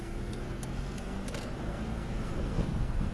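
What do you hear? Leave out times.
Volkswagen Double Cab pickup driving, heard from inside the cab: a steady engine hum and road noise that grow louder as it picks up speed.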